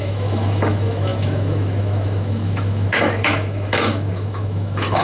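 A few sharp clinks of steel kitchen utensils and containers being handled, the loudest about three and four seconds in and another near the end, over a faint sizzle of bay leaves and whole spices frying in hot oil in a steel kadai.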